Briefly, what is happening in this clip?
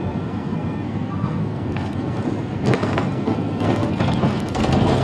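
Airbus A380-800 cabin noise on landing.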